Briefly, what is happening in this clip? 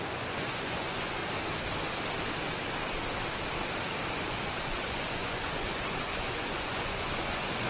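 Small forest waterfall and shallow stream rushing and splashing over rocks.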